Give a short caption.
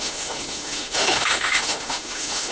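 Dishes washed by hand at a stainless steel sink.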